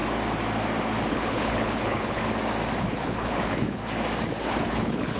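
Motorboat under way: a steady low engine drone under the rush of water along the hull, with wind buffeting the microphone in gusts.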